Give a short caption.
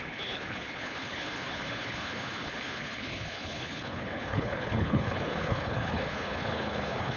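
Outdoor ambience of a wet town street: traffic with passing vehicles and a murmur of voices.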